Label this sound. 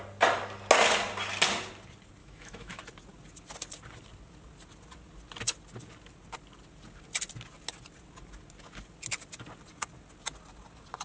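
brass sheet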